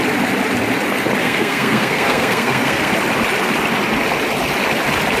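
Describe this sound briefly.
Small rocky stream running over stones, a steady, even rush of water.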